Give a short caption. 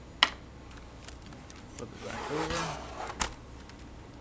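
Plastic laptop being handled and turned over on a desk.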